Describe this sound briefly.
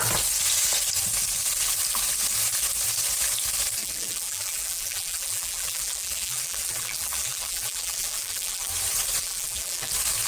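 Sliced onions sizzling in hot oil in a nonstick granite-coated pot, sautéing until translucent. A wooden spatula stirs them now and then, with short scrapes and knocks against the pan over the steady sizzle.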